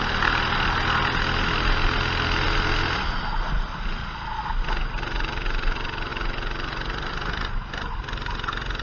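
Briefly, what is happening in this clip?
Racing kart's engine heard onboard at full throttle, its note climbing steadily along a straight.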